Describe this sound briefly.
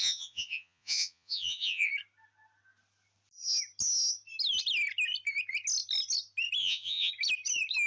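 Oriental magpie-robin (kacer) singing: a rapid, loud, near-continuous run of varied whistled phrases mixed with sharp, harsh notes.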